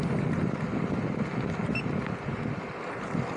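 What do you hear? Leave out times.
Strong wind buffeting the microphone.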